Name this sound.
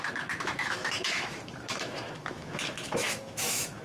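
spray paint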